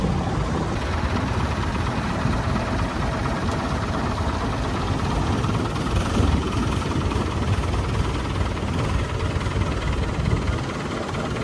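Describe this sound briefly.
Longtail boat's engine running steadily while the boat is under way, a loud, rough low drone.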